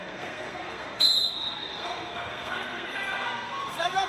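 A referee's whistle blown once, a short shrill blast about a second in, signalling the start of a wrestling bout, over the voices of a gymnasium crowd.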